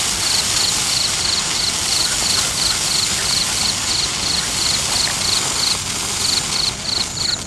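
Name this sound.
sparkler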